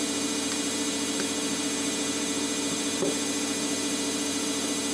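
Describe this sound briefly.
A steady hum, with about seven short clicks and knocks as a lightweight aluminium camera tripod is handled and set up on a table.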